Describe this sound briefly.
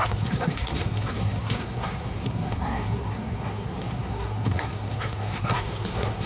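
Akita romping on a lawn: irregular soft thuds and scuffs of its paws on the grass, with the dog's breathing, over a faint steady hum.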